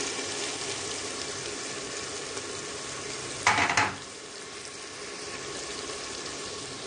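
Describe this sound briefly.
Masala frying in oil in a metal pot, a steady sizzle with a faint steady hum underneath.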